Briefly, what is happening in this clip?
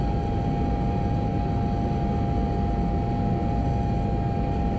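Small propeller plane's engine and propeller heard from inside the cabin: a loud, steady drone with a constant pitched hum that holds without change.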